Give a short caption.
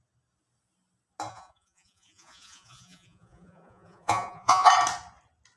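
Liquid poured from a steel bowl into a steel mixing bowl, with clinks and knocks of the steel bowls against each other and the table.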